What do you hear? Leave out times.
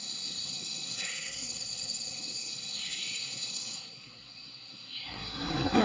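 Insects, crickets by the sound of them, trilling steadily.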